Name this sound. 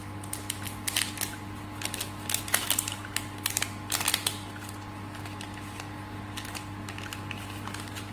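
plastic bag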